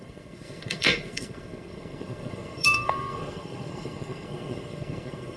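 Glass blender jar clinking twice as butter is added to it: a knock about a second in, then a sharp clink just before three seconds that rings briefly.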